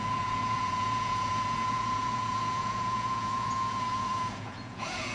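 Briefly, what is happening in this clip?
Crane-mounted grapple saw's chainsaw cutting through a poplar trunk.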